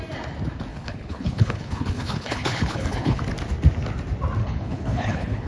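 Hoofbeats of a ridden grey horse moving around an indoor arena on a sand surface, a run of uneven footfalls.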